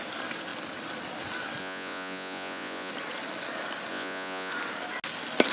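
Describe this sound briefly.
Onions, green chillies, mint and coriander sizzling and bubbling steadily in oil in a cooking pot.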